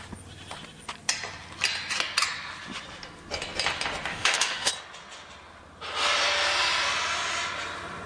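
Metal livestock gate clanking and rattling as its latch is worked and it is swung open, with goats bleating and a Polaris side-by-side UTV's engine running low underneath. About two-thirds of the way in the engine gets louder and stays up as the UTV pulls forward through the gate.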